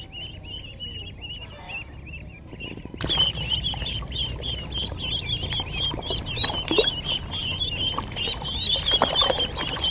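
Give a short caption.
A flock of ducklings peeping continuously, a dense chorus of short, high calls.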